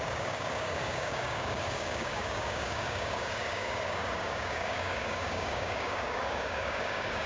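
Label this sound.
jet airliner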